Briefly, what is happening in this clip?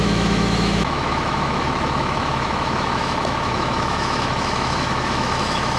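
Steady drone of a fire engine's diesel engine running on the fireground, with a constant hum over a low rumble.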